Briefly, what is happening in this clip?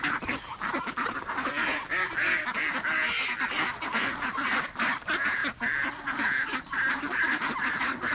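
A flock of domestic ducks quacking continuously, a dense clamour of many birds at once, as they are being fed.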